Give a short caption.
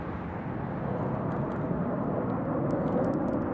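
Aircraft engine noise at an airport: a steady broad rushing sound that swells and eases a few times.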